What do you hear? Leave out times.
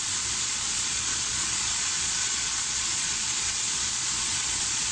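Tube film packing machine running: a steady high hiss with a low, fast-pulsing hum underneath.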